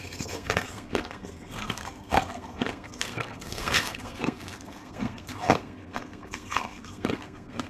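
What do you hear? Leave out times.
Crushed coloured ice being bitten and crunched between the teeth.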